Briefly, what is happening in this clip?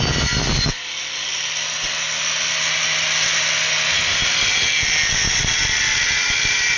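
Angle grinder with a thin cut-off disc cutting steel plate.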